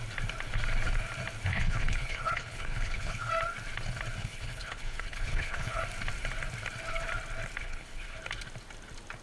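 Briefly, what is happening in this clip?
Trek Fuel EX 8 full-suspension mountain bike riding fast down a rough dirt trail: tyres on dirt, the bike clattering and rattling over bumps, and wind rumble on the camera microphone.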